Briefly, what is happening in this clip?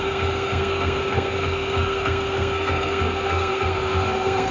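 Metal lathe running steadily with a steady hum and a faint regular ticking.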